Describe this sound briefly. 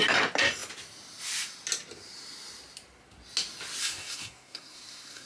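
Screwdriver tip scraping and clinking against the steel bolt of a 1907 Carcano rifle held in a bench vise, as a stuck extractor is levered back against the bolt face.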